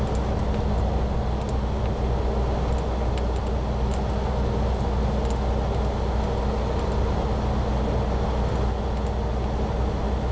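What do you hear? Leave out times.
DAF XF truck cruising at steady speed, heard from inside the cab: a constant low engine and road drone with a steady hum, and a few faint ticks.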